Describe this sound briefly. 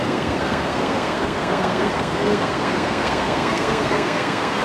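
River whitewater rushing steadily over a riffle right around the kayak, with a few brief knocks.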